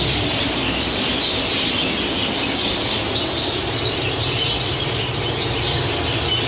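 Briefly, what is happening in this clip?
Many budgerigars chattering and warbling together in an aviary, a dense, continuous twittering, over a low steady hum.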